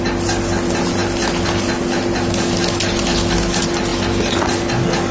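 Hands handling sheets of paper close to the microphone: faint scattered rustles and light taps over a steady low hum.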